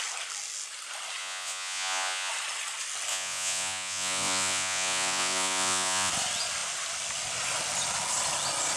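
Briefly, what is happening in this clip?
Small waves lapping and washing on a sandy beach at the edge of a calm, shallow sea.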